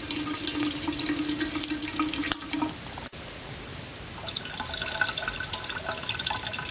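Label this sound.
pouring water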